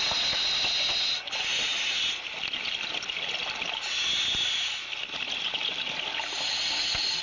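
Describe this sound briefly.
Scuba diver breathing through a regulator underwater.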